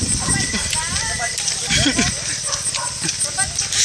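Mouth noises of someone eating raw honeycomb: chewing, wet lip smacks and clicks, with faint voices in the background.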